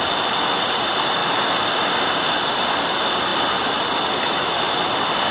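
Steady background hiss with a faint high tone, then, near the end, an angle-wing katydid (Microcentrum) starts its clicking mating call: a quick run of sharp, high ticks, several a second.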